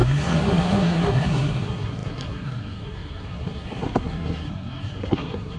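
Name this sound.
pickup truck engine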